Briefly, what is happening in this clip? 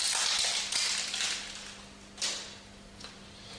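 Foil Magic.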